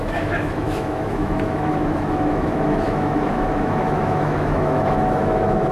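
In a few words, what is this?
vehicle engine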